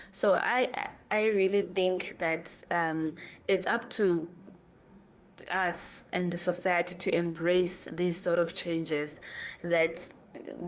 Nothando Mpofu, the station’s community liaison and advocacy officer tells about the challenges of women in the media.